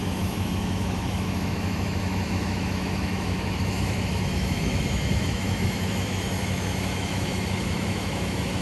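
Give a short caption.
Heavy diesel engines of excavators and dump trucks at work, running steadily as a continuous low drone.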